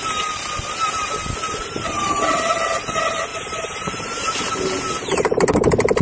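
Angle grinder running against the steel body panel of a Mini at a welded patch repair, a steady high whine with hiss. About five seconds in, the sound turns into a rapid fluttering pulse.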